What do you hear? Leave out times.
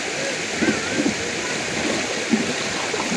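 River water running steadily over a shallow, rocky bed: an even, continuous rush and trickle.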